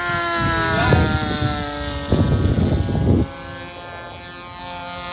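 Engines of several petrol-powered RC model airplanes buzzing overhead as a steady stack of tones, one bending in pitch as a plane passes about half a second in. Two bursts of low rumble cover them, the louder from about two and a half to nearly three and a half seconds in.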